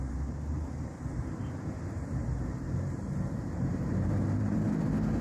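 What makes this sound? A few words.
traffic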